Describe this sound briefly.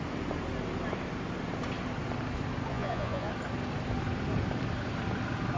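Street traffic ambience: a steady hum of car engines from slow, queued traffic, with indistinct voices of passers-by.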